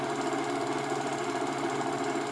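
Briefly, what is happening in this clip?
Cine film projector running: a steady mechanical whirring that does not change.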